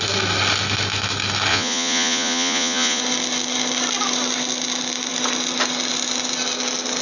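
Stick (shielded metal arc) welder's arc crackling and sizzling steadily as a bead is run on a steel bucket link. A low electrical hum underneath shifts to a higher pitch about one and a half seconds in.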